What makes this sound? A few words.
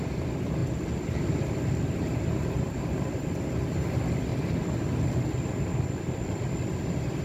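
boat engine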